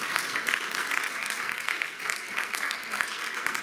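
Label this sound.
applause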